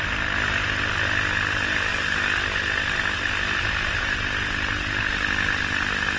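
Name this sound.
microlight engine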